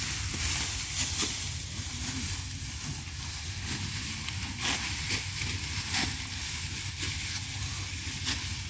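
Sickles cutting through ripe rice stalks by hand: a few short, crisp snaps at irregular intervals over a steady hiss and low rumble.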